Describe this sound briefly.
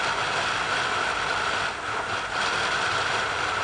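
Sea surf breaking and washing around rocks, a steady rushing noise that swells and eases.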